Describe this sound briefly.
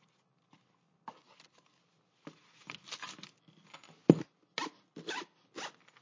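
Zipper on a small zippered carrying case, pulled in a run of short strokes, after a few faint ticks of items being set into the case.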